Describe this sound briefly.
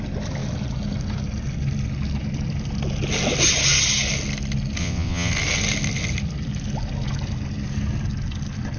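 Outboard motor idling steadily.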